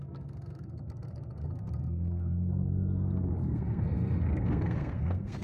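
A car engine running steadily as the vehicle drives, growing clearly louder and fuller about one and a half seconds in.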